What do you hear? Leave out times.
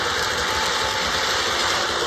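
Electric model trains running on the layout, among them a Baltimore & Ohio F3 diesel pair.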